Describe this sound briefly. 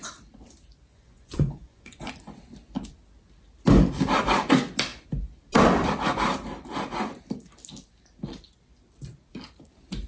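A large knife chopping raw chicken on a wooden cutting board.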